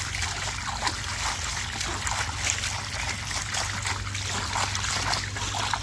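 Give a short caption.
Garden hose jet splashing into a shallow plastic kiddie pool as a dog bites and laps at the stream: continuous spattering and sloshing water.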